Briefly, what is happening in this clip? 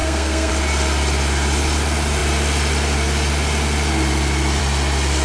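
Caterpillar hydraulic excavator's diesel engine running steadily under load as it digs and loads a dump truck.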